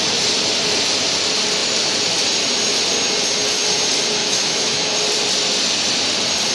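Steady rushing hiss with a faint high whine held over it: machinery and air noise around a CNC plasma gantry cutter that is standing idle, with no torch lit and no cut under way.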